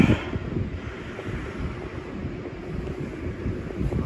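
Low, steady rumbling noise of a phone's microphone being handled and brushed, with one short louder scuff just after the start.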